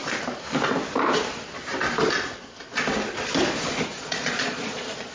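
A small cardboard product box being handled and set down in a larger cardboard carton: scattered knocks, taps and rustles, the sharpest about one and three and a half seconds in.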